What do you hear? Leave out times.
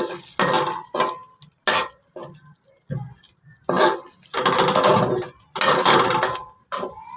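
Steel spoon scraping and knocking against an aluminium pot as chicken pieces are stir-fried in oil, in irregular strokes with short knocks between.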